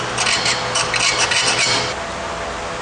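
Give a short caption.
Steel angle clinking and scraping as it is handled.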